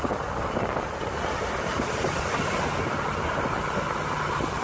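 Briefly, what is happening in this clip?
Wind buffeting a phone microphone held out of a moving pickup's window, surging and easing in waves, with road noise and a low engine hum from the truck underneath.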